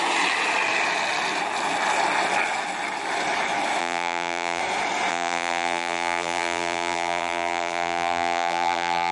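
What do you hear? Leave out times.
Steel truck ball-bearing wheels of a large wooden rolimã cart rolling over rough asphalt, a steady grinding rumble much like a train's wheels.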